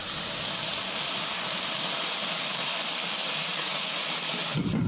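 Chickpeas, kale and tomatoes sizzling steadily in oil in a frying pan over a portable gas stove. A short burst of voice cuts in near the end.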